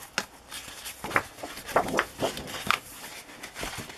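Large sheets of a scrapbook pattern-paper pad being handled and turned over, giving about half a dozen short, crisp paper rustles and snaps.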